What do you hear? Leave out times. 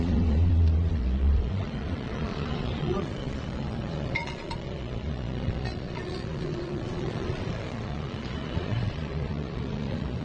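Metal cooking utensils clinking now and then on a steel crepe griddle, with two sharp clinks standing out, over a steady background of people talking.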